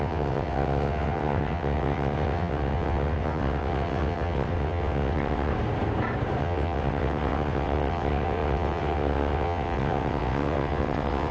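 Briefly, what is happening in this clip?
Running sound of a Toei 10-300 series subway train (4th batch), heard from inside the car while it travels between stations: a steady rumble of wheels on rail.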